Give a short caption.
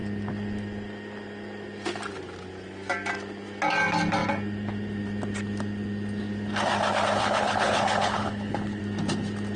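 Hand digging in rocky desert ground: a metal tool strikes and clinks on stones.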